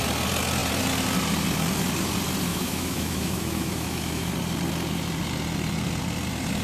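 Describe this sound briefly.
Farm tractor's diesel engine running steadily under load while it drives a rotavator through a flooded paddy field, churning the mud.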